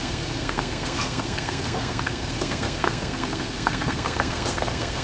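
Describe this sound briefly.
Chicken and glass-noodle soup at a rolling boil in a wide steel pan: a steady low bubbling hiss dotted with many small pops.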